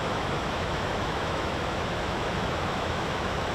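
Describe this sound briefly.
Steady, even rushing background noise with no distinct events.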